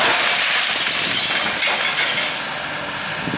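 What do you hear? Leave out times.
Timber walls and roof of a wooden house cracking, splintering and crashing down as a Komatsu tracked excavator tears into them, over the excavator's engine running.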